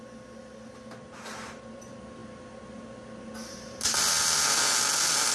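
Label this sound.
welder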